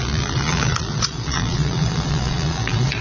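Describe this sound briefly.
A flat razor blade slicing thin strips into a dry, cracked bar of white soap: crisp scraping and crackling as each slice is cut, with many small sharp clicks at irregular moments.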